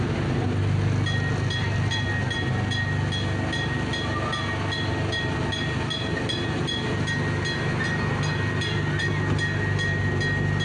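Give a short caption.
Small amusement-park tourist train running steadily.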